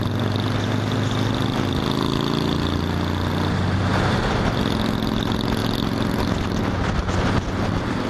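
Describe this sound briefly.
Honda Valkyrie F6C motorcycle's flat-six engine running under way, its pitch shifting up and down several times as speed changes.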